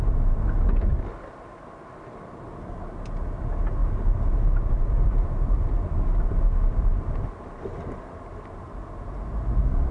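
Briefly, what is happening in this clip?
Porsche Cayenne driving slowly over a rough gravel off-road track, heard from inside the cabin: a deep rumble of tyres and suspension on the uneven ground.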